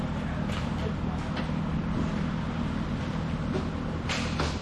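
Roller hockey play: a few sharp clacks of sticks and puck, two louder ones near the end, over a steady low hum of the indoor rink hall.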